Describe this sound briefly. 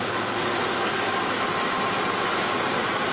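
Cabin noise of a Volksbus 17-230 OD diesel city bus at cruising speed: a steady engine drone under the hiss of tyres on a wet road.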